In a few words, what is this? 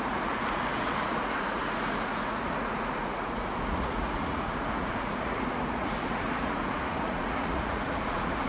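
traffic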